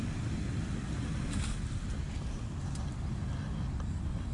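Wind buffeting the camera microphone: a loud, steady low rumble that flutters, with a few faint clicks.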